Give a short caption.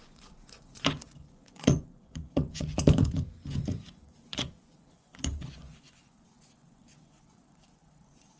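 Screwdriver turning out the cover-plate screws of a WW2-era Plomb ratchet, with irregular metal clicks, scrapes and small knocks as the screwdriver and ratchet parts are handled.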